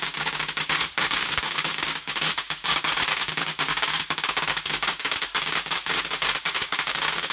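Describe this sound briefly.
A long string of firecrackers going off inside a small brick burner tower.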